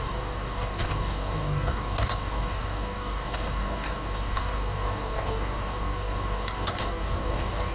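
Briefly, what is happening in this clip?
Typing on a computer keyboard: scattered, irregular keystrokes over a steady low hum.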